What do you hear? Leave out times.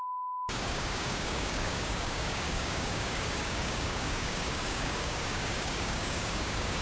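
Television static hiss.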